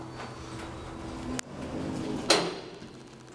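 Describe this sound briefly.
Otis Series 5 hydraulic elevator running, with a steady low hum throughout.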